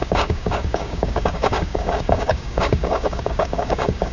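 A pen writing on paper: a quick run of short scratching strokes as a fraction and an equals sign are written out.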